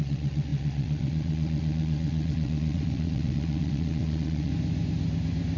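1994 Chevrolet Silverado pickup's engine idling steadily just after a cold start, heard from inside the cab. It runs smoothly, with no fan blades striking the freshly trimmed fan shroud.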